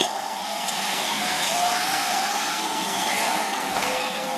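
A car driving slowly past on a cobblestone street: steady engine and tyre noise.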